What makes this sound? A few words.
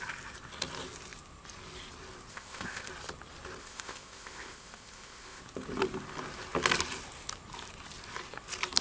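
paint roller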